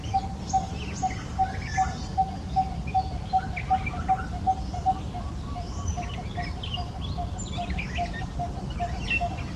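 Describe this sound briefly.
Birds calling.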